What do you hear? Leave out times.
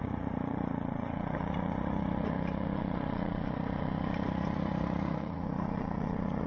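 Earthquake Versa front-tine tiller's 99cc four-stroke Viper engine running steadily under load as its tines churn dry, dusty soil.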